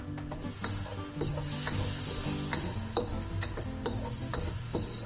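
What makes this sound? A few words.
stir-frying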